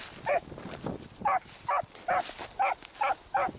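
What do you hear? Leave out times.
A beagle baying while running a rabbit's scent trail.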